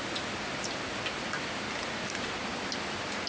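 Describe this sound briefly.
Steady rain falling, with scattered sharp taps and a few brief high chirping sounds.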